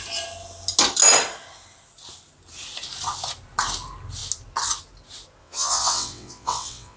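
A spoon clinks against a stainless steel bowl about a second in. Then coarse, oily pickle masala is worked by hand against the inside of the bowl in a run of short scraping, rustling strokes.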